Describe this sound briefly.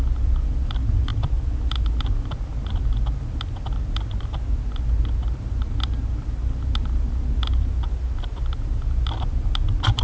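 Bicycle rolling along a paved path, heard close up from the bike.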